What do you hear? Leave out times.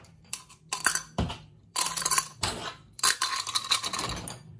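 Small plastic toy-kitchen pieces clicking and clattering as they are handled and dropped one after another into a small cup, in quick bursts with short pauses.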